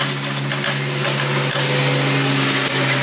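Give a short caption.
Rapid metallic clicking, rattling and scraping as a heavy stock slip-on muffler is twisted and tugged back and forth to work it off its header pipe.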